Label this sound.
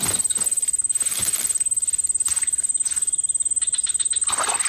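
rustling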